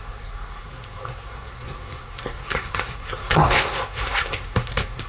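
Handling noise from working a toy cake-decorating icing tube: quiet at first, then scattered small clicks and taps, with one louder knock a little under three and a half seconds in.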